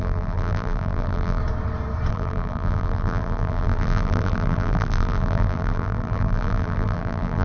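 Inside a moving MAN NL263 diesel city bus: a steady low rumble of engine and tyres on the road with a held whine from the drivetrain. Scattered rattles and clicks of the bus's fittings are busiest in the middle.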